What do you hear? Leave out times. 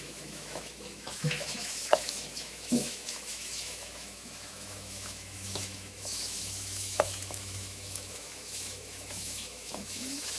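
Hard-boiled eggs rubbed against a metal box grater: a continuous rasping scrape with a few sharp knocks.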